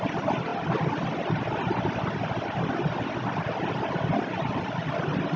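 Steady background hiss from the recording microphone, with a faint click about half a second in.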